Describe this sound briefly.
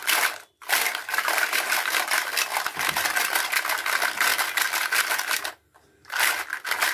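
Plastic toy fruit and vegetable pieces clattering and rattling together in a plastic basket as it is shaken and rummaged through.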